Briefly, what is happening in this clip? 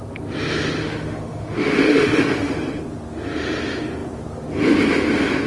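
A woman breathing audibly and slowly while resting in child's pose. Long, even inhales and exhales alternate, about four full breaths.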